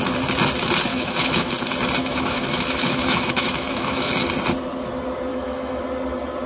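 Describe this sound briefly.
Stick-welding arc from a small 120 A inverter arc welder burning a rod along a bead.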